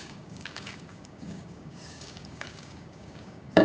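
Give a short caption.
A plastic spatula scrapes and scoops crumbled jaggery around a ceramic bowl, the small dry pieces rustling and clicking.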